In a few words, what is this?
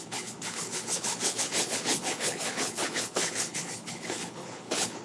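shoe brush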